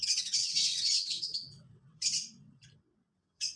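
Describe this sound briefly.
Flock of lovebirds chattering in shrill, high-pitched chirps.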